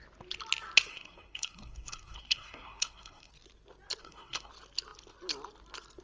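Close-miked eating sounds: irregular sharp clicks as cooked sea snail shells are pried apart by hand, mixed with wet chewing and smacking.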